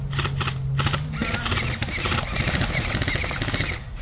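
Airsoft rifles firing: a few single shots in the first second or so, then rapid automatic fire for the rest.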